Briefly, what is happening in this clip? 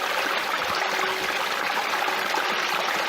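Small spring creek trickling and splashing steadily over rocks in a shallow, narrow channel.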